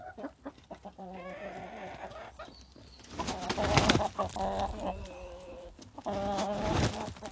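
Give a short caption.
Chickens and roosters calling.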